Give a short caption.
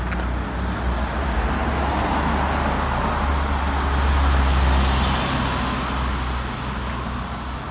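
Cars and a van driving past on a road, the traffic noise swelling and fading several times as each vehicle passes.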